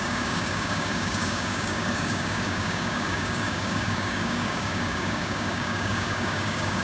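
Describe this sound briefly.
Yeast donut rings frying in hot oil in a pan: a steady sizzle and bubbling of the oil around the dough, under a steady low hum.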